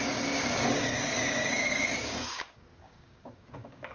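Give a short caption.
Cordless drill boring four holes in a row through a drilling template into a cabinet panel.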